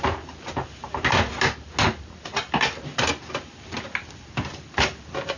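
Plastic parts of a Frozen 2 Arendelle Castle toy dollhouse clicking and knocking as the floor panels are pressed and snapped together: a string of sharp, irregular clicks, the loudest about a second in.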